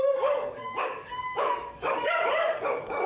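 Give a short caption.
Young Kanni puppies vocalizing at each other in play.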